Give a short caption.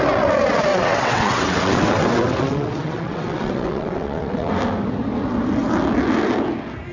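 Blue Angels F/A-18 Hornet jet flying past, its loud engine roar with sweeping pitch.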